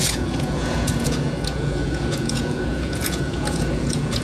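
Plastic LCD bezel of a Lenovo S100 netbook being pried away from the lid, which has been glued on: a sharp crack just after the start, then scattered small clicks and scrapes as fingers and a pry tool work along the edge.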